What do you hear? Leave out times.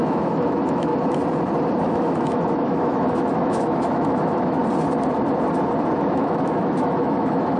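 Steady cabin drone of an Airbus A320-family jet airliner in cruise, engine and airflow noise heard from a window seat over the wing, with a steady hum running under the rush.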